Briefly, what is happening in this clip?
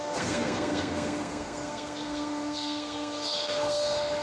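Automatic silage bagging machine working through a packing cycle.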